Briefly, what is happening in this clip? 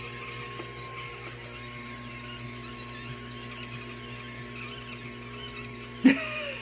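A steady low electrical hum from a kitchen appliance.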